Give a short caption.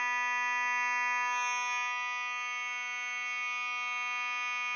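FOS 6120 ceiling-mount fire alarm horn strobe sounding one loud, continuous, steady horn tone, in healthy working order.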